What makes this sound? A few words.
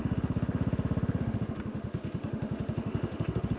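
vehicle engine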